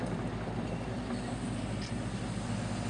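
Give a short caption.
Cat excavator's diesel engine running steadily while the machine is unloaded off a truck, with a few short clanks.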